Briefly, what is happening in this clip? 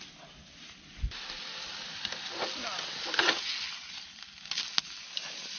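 Gammon steak frying.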